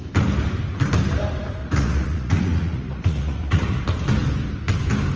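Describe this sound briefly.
Basketballs being dribbled on a hardwood gym floor.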